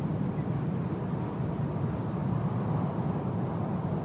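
Steady low rumble and rush of an N700 series Shinkansen running at speed, heard inside the passenger car.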